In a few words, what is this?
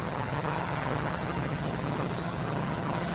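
car traffic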